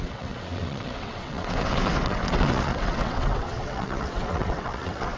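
Wind buffeting a phone microphone at a vehicle's open side window: a steady rumbling rush that grows louder about one and a half seconds in.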